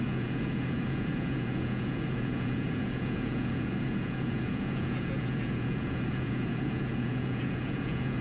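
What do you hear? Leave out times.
Inside the cockpit of a Beechcraft King Air 250: the steady drone of its twin turboprop engines and propellers in flight, a constant low hum with airflow hiss over it. The power does not change audibly while it descends on approach.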